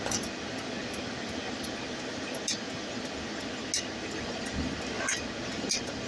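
Steady hum of a car's engine and tyres heard inside the cabin while driving slowly, with several sharp clicks or clinks at uneven intervals in the second half.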